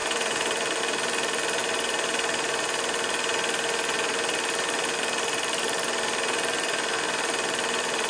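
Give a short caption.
A steady, unchanging hum and hiss with several constant tones, like machine noise.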